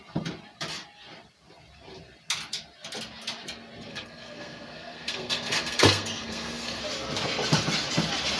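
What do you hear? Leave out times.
Scattered clicks, knocks and rattles of cable plugs being pushed into the back ports of a desktop computer tower and cables being handled.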